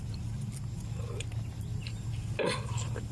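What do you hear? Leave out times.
Person biting and chewing watermelon: faint wet clicks of chewing.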